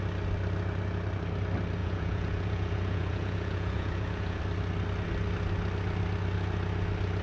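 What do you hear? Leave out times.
John Deere compact tractor's diesel engine running steadily as the tractor carries a plywood sheet on its loader forks.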